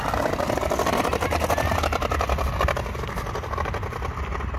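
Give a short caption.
Kick scooter wheels rolling over a paving-block path.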